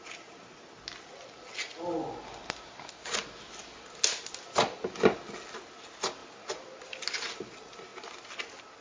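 Homemade glue-and-activator slime being stretched, folded and squeezed by hand, giving a run of irregular soft sticky clicks and small pops.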